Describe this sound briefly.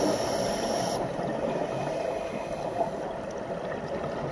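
Scuba regulator breathing heard through an underwater camera housing.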